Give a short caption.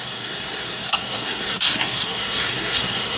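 HJ-8 (Baktar-Shikan) anti-tank guided missile fired from its tripod launcher.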